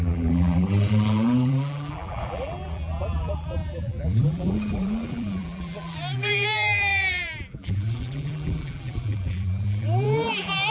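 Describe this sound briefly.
Rally car engines revving hard and dropping back as cars pass one after another, with three main passes, each a rising and falling engine note.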